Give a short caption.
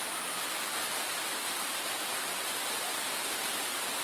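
River water rushing steadily over a curved, stepped stone weir, a constant full cascade of falling water.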